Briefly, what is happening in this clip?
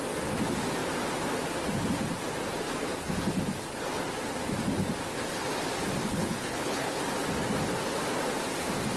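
Heavy rain pouring down in a windy thunderstorm.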